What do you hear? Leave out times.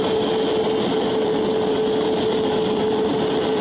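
Boeing 737 MAX 8's CFM LEAP-1B jet engines idling with a steady whine.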